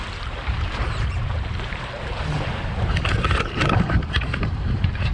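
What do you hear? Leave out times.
Wind buffeting the microphone on a small sailboat under sail, with water rushing along the hull.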